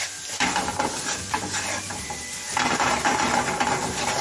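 Chopped onion and ground spices sizzling in butter in a frying pan, with a wooden spatula scraping and stirring against the pan.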